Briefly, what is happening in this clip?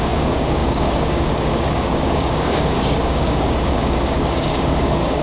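Steady low mechanical drone of kitchen machinery, with a few faint clicks as a knife works a fish fillet on a plastic cutting board.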